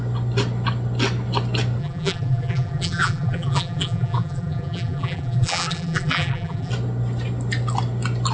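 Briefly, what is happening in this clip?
Close-miked chewing of steamed black mussels: a steady run of small wet mouth clicks.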